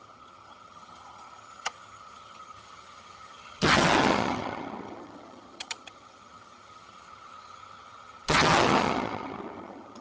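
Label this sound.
rifle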